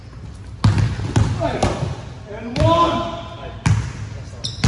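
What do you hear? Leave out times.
Basketball bouncing on a hardwood gym floor.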